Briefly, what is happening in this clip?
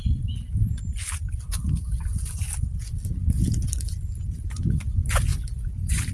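Wind buffeting a phone's microphone, a steady low rumble, with irregular crunches and rustles of footsteps through grass and undergrowth as the person walks.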